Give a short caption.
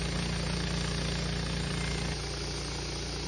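Wood-Mizer LT15 Start bandsaw mill running steadily while its band blade saws lengthwise through a Douglas fir log.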